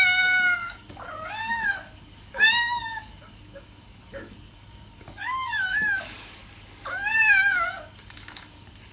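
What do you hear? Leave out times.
Orange tabby cat meowing again and again, about ten short rising-and-falling meows, begging for treats from a held bag.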